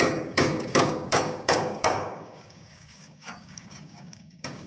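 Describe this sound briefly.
Hammer driving small nails to fix the metal anchor tabs of an aluminium window frame into the brick and mortar.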